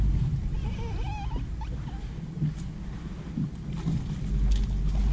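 Wind rumbling on the microphone on open water, with a short warbling animal call about half a second in.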